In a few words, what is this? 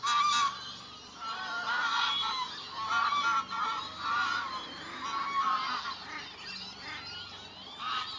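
goose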